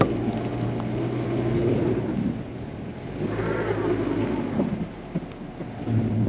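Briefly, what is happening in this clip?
Car engine heard from inside the cabin, revving up in three surges while the wheels spin in deep snow and the car stays stuck.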